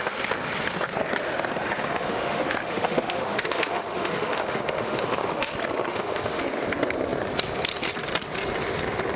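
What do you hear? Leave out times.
Skateboard wheels rolling over paved plaza slabs, loud and close, with repeated sharp clacks of the board popping, slapping and landing during flatground tricks.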